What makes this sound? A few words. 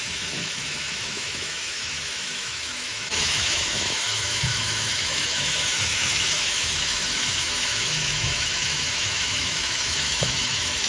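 frying meat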